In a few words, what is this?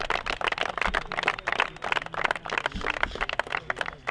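applause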